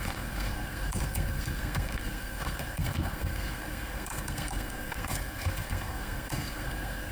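Computer keyboard typing: irregular keystrokes at an uneven pace, with a few sharper, louder key hits scattered through, as a word is typed, mistyped and corrected.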